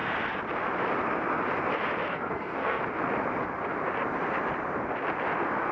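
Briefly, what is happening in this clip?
Wind buffeting the microphone of a camera on a moving bicycle, a steady rushing noise with road rumble underneath and a few short knocks from bumps in the road surface.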